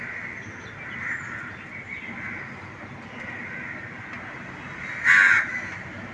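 Crows cawing repeatedly, a short call about once a second, with one short, much louder burst about five seconds in.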